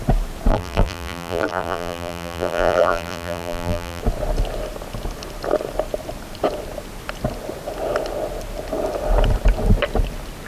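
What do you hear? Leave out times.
Shallow seawater sloshing and splashing around an action camera as it dips in and out of the water, with many irregular sharp knocks and clicks and a low rumble.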